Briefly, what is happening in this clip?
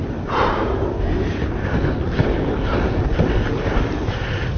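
Inline skate wheels rolling over rough pavement: a steady rumble with scattered short knocks from the stride and from bumps in the surface.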